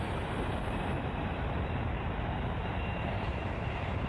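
Jet blast from a Boeing airliner's engines at high thrust: a steady, loud rushing noise, heaviest in the low end, with the wind buffeting the microphone.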